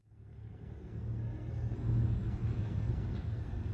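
A low, steady rumble that fades in over the first second and then holds.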